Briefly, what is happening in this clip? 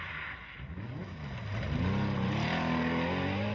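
Historic rally cars driven flat out, engines revving up and dropping back through gear changes. First a Ford Escort Mk2 goes through a corner.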